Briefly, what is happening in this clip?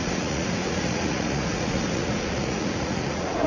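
Steady airport apron noise beside a parked jet airliner.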